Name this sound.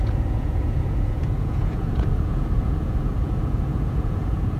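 car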